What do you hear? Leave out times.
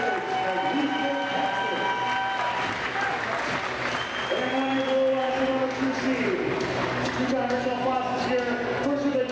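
An announcer's amplified voice over a public-address system, drawing words out into long held calls, over a crowd cheering and applauding in a large echoing gymnasium.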